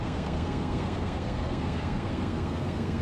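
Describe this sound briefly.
Tour boat running at speed: a steady, loud rush of wake water and engine noise, with wind buffeting the microphone.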